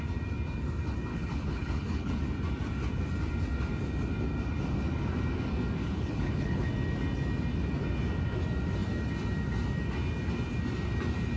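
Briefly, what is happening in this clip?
Loaded freight cars of a Union Pacific manifest train (boxcars, tank cars, covered hoppers) rolling past at close range: a steady deep rumble of steel wheels on the rails.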